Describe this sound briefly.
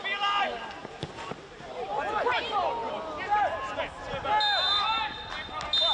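Players shouting across a football pitch.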